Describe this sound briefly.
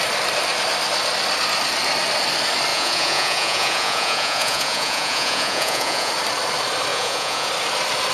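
HO-scale Märklin model train running steadily along metal track: a continuous small mechanical rattle and whir of wheels and gearing.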